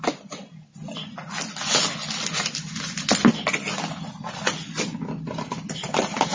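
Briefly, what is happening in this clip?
Paper and cardboard packaging rustling and scraping in irregular handling noises as leaflets and a small paper packet are drawn out of a small black box.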